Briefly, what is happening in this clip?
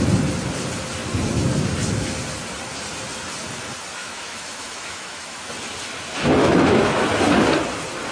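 Steady rain with thunder.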